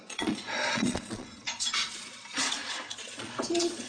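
Cutlery and crockery clinking and knocking at a table: several separate clicks and knocks, the sharpest about a second in.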